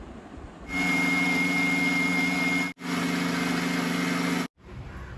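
Electric mixer grinder running at speed, its motor grinding red spinach, oats and eggs with water into dosa batter in a steel jar. A steady whine starts about half a second in, breaks off briefly about two and a half seconds in, and stops near the end.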